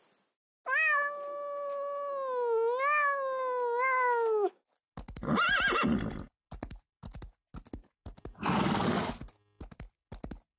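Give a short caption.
Horse whinnying: a short neigh.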